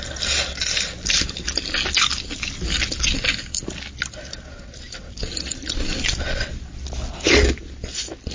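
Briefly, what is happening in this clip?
Close-miked eating sounds: sips and slurps of spicy chili broth from a wooden spoon, wet chewing of meatballs and beef skin (kikil), and the spoon scraping the bowl.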